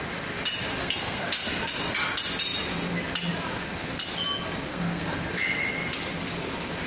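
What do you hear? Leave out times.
Iron foundry pouring floor.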